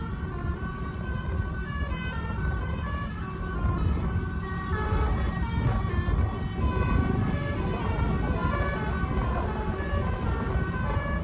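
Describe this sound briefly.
A bus's multi-tone 'telolet' (basuri) horn playing a stepping tune over steady engine and road rumble.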